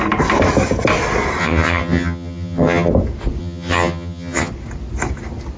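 Hands smoothing and pressing adhesive wood-grain contact paper down onto a tree collar: faint, irregular rubbing and small ticks, a few sharper ones past the middle.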